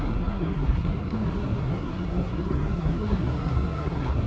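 Contessa 35 sailboat's inboard diesel engine running steadily at cruising speed, with a light hiss of water and wind over it.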